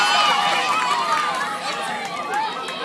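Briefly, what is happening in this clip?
Many children's voices shouting and cheering at once, with no single speaker standing out.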